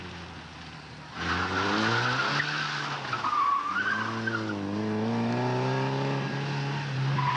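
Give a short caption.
A small hatchback's engine revving up and down as the car is driven hard through tight turns.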